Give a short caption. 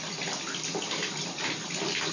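Tap water running steadily into a small plastic baby bath, splashing as a baby's hand plays in the falling stream.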